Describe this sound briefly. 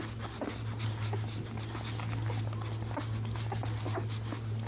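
Newborn Labrador puppies nursing: small sucking and shuffling clicks with occasional faint squeaks.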